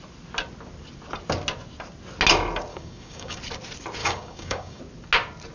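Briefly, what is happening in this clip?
Scattered light clicks and knocks of plastic wire-harness clips being twisted loose from a dryer's sheet-metal brace while the harness cables are handled.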